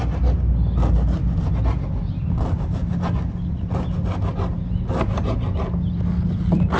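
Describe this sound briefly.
Knife sawing through crusty bolillo bread rolls on a wooden cutting board, a run of repeated back-and-forth strokes through the crust.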